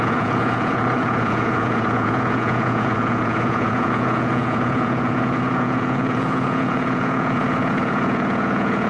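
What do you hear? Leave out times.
Vehicle engine and road noise at steady highway speed.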